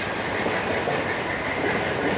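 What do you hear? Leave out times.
A train of cabooses rolling along the track, its steel wheels clicking over the rail joints against a steady rumble.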